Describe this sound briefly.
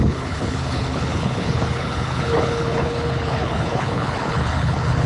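Diesel engine of a laden Tata 3718 14-wheeler tipper truck running steadily under load as the truck pulls away.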